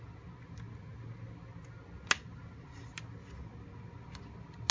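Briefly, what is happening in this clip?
Close-up handling of a picture frame and card: irregular sharp clicks and taps as the frame's metal turn clips, hardboard backing and frame are moved and set down on a desk, with light rustling of paper and card. A low steady hum runs underneath.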